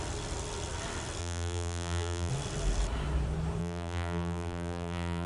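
Direct-drive smart trainer whirring under a rider pedalling hard at around 380 watts, with chain and drivetrain noise over it. About two and a half seconds in, the high hiss drops out, leaving a lower steady hum.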